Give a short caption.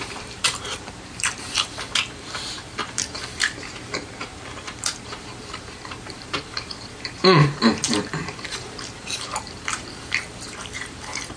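A person biting and chewing fried chicken and a cheesy rice side dish: many small sharp crunches and wet mouth clicks.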